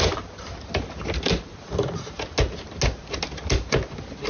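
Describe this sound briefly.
HO scale model train running on the layout.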